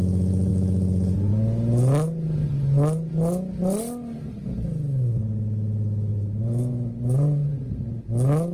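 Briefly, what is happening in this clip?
Nissan 350Z's 3.5-litre VQ35HR V6 on catless test pipes and an ISR single-exit cat-back exhaust, catching from a cold start and settling into a steady fast idle.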